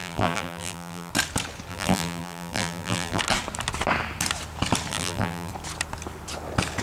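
Paintball markers firing: sharp pops at an irregular pace, about one or two a second, some louder and closer than others.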